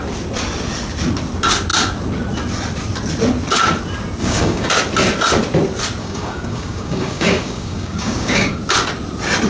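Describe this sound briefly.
Metal putty knife scraping joint compound off a hand trowel and along fibre-cement ceiling board seams: short, irregular scrapes and clicks.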